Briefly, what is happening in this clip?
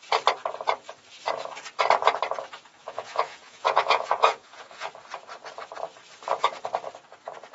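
Soft rustling and rubbing in repeated bursts as hands smooth and fold polyester batting over a foam seat cushion.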